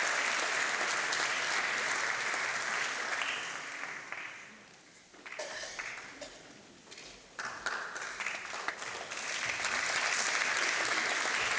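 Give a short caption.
Audience applauding in a large hall.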